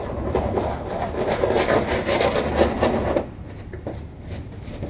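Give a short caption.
Schick Eversharp injector razor scraping through lathered stubble.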